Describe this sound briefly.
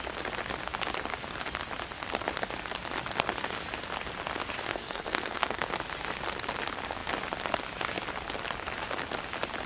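Steady rain pattering: an even hiss of drops with many small crackling ticks all through.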